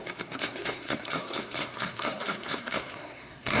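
Spray bottle misting 91 percent rubbing alcohol over the top of a fresh cold-process soap loaf in quick repeated spritzes, about three or four a second, stopping about three seconds in; the alcohol spritz is the final step to keep soda ash from forming.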